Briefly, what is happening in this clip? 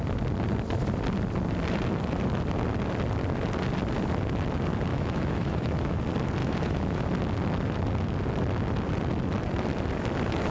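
DJI Phantom 2 quadcopter in flight, its motors and propellers making a steady rushing whir heard from the drone's own camera, with wind noise on the microphone.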